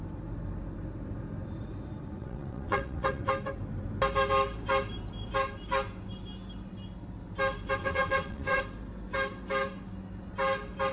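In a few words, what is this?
vehicle horn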